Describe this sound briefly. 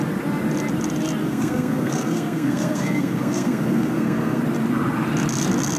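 Steady road and engine noise of a car driving along a paved road, heard from inside the car.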